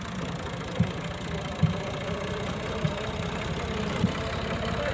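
Diesel tractor engine running at idle, faint and steady, with four dull low thumps about a second apart, the last the loudest.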